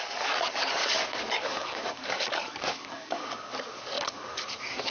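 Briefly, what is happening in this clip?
Crinkling and rustling of wrapping as a sealed trading-card hobby box is unwrapped and handled close to the microphone: an irregular run of crackles and clicks.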